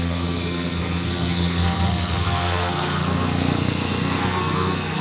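Air Tractor AT-502B crop duster's Pratt & Whitney PT6A turboprop running as the plane taxis and turns. A steady turbine whine sits over the low drone of the propeller.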